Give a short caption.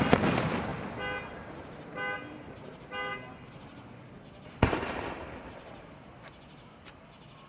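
Aerial fireworks going off: a string of sharp bangs, each with a fading rumble.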